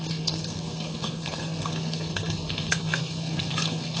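Hot oil sizzling and crackling steadily around boiled eggs frying in a kadai, with red chilli masala powder just added on top; a steady low hum runs underneath.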